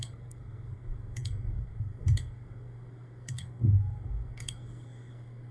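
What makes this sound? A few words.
computer mouse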